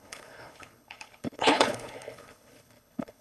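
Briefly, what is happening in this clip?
Plastic clicking and knocking as a large, heavy plastic Transformer figure is handled and set down on a tabletop.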